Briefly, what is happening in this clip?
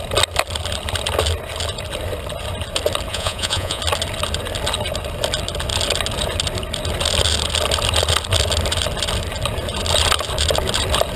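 Felt carbon 29er mountain bike being ridden hard on a dirt trail: continuous tyre and trail noise with a low rumble, and frequent small knocks and rattles from the bike over rough ground.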